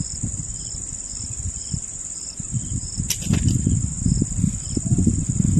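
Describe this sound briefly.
Insects droning steadily.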